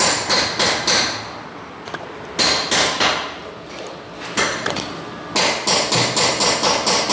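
Hammer striking metal in quick runs of blows, about four a second, each blow ringing briefly; the runs stop and start several times.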